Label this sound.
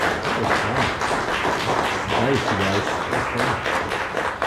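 audience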